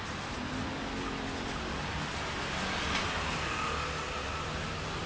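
Busy city street ambience: a steady wash of road traffic noise, with a short click a little under three seconds in.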